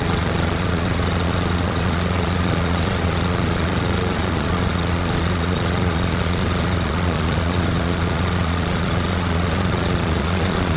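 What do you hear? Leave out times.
Single-cylinder four-stroke Briggs & Stratton Classic engine on a rotary push lawnmower, running steadily and evenly. The carburettor and air filter have just been cleaned to cure rich running, and the engine now runs smoothly.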